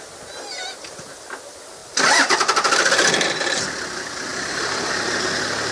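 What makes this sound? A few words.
vehicle engine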